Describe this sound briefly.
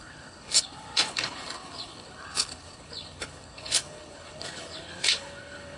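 Machete chopping bamboo: scattered sharp strikes.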